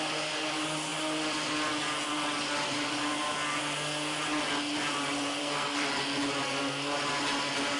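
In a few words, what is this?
paint stripper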